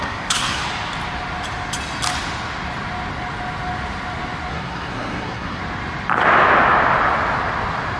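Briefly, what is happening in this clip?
Honor guards' drill sounds in a large echoing stone hall.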